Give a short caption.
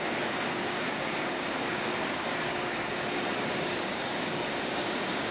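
Double twist bunching machine running at speed: a loud, steady rush of noise with a faint, even hum underneath.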